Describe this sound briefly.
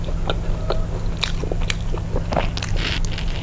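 Close-miked eating: biting and chewing of fried fritters and soft khichuri.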